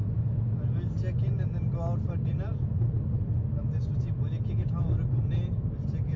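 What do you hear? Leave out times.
Car driving along, heard from inside the cabin: a loud, steady low rumble of engine and road noise, with a man's voice talking or singing over it.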